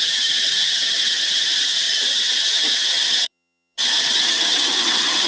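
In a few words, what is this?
insects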